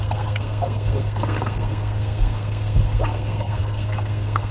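Steady low hum with scattered small knocks and faint splashes as a bass is swung out of the water and handled aboard a boat.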